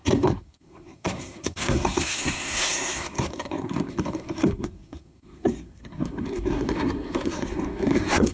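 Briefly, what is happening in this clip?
Packaging being handled and opened: rustling, tearing and scraping, with scattered sharp taps and clicks.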